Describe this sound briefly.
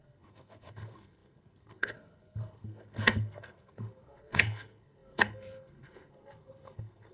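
Kitchen knife cutting a purple eggplant and knocking on a bamboo cutting board.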